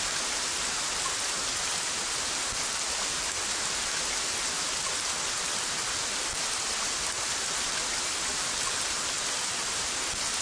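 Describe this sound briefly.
Steady rain falling: an even, unbroken hiss, brighter in the high range than the low.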